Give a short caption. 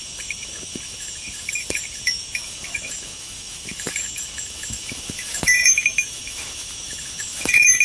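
Sheep grazing close by.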